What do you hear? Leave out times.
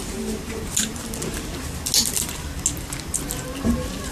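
Fried buttered shrimp being peeled by hand and chewed.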